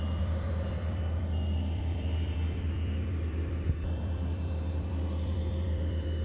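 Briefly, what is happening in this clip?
Compact tractor engine running steadily, growing a little louder after the midpoint.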